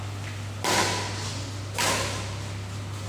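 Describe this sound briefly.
Badminton rally.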